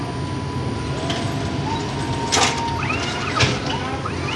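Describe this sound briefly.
Bakery dough-sheeting machine running, its rollers and sprocket turning with a steady mechanical hum and a constant whine.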